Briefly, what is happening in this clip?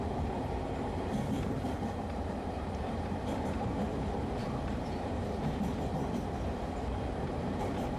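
Onboard running noise of a JR 115-series electric train, heard inside a motor car: a steady rumble of steel wheels on rail.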